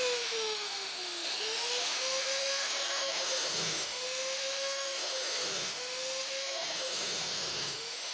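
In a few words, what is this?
angle grinder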